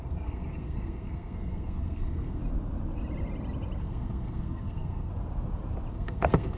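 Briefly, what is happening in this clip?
Wind buffeting the camera's microphone, a steady low rumble.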